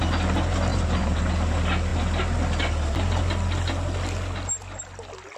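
Simulated heavy excavator engine idling: a steady low engine hum with a light clatter over it, from the Huina 1550 RC excavator's sound. It drops away abruptly about four and a half seconds in and comes back just before the end.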